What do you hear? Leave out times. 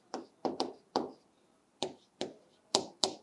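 Marker pen writing on a board: a quick, irregular run of short taps and scratchy strokes as letters are written out.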